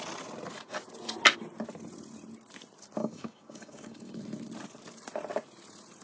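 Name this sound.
edge slicker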